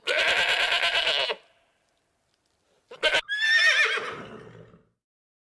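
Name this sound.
horse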